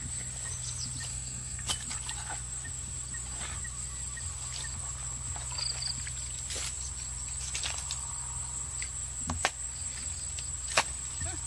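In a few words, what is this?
insects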